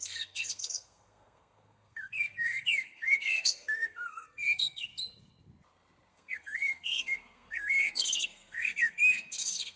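A songbird singing in three long runs of fast, high chirps and trills, with short pauses between them.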